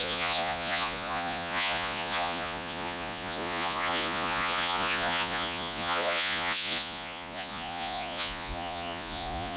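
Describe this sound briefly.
A cast net being hauled out of shallow pond water: splashing, with water running and dripping from the wet mesh.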